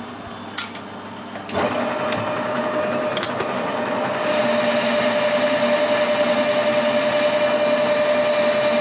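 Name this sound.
metal lathe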